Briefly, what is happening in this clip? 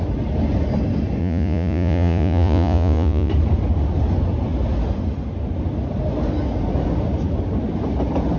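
Freight train rolling past, its cars and wheels making a steady rumble with clatter over the rails.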